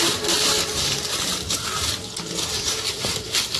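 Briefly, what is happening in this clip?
Dry fallen leaves crackling and rustling underfoot.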